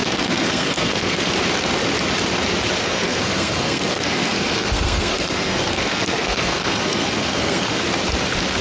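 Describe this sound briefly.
Torrential rain falling steadily: an even hiss with many small sharp drop ticks, and three brief low bumps.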